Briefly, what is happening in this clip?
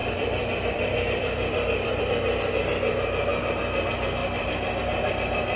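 Lionel Vision Line Challenger O scale model steam locomotive running along the track, giving a steady mechanical rumble of wheels and motor over a constant low hum.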